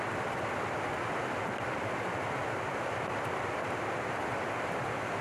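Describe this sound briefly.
A steady, even rushing noise throughout.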